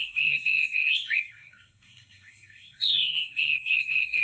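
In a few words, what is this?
magpie-robin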